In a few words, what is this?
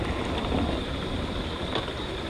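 wind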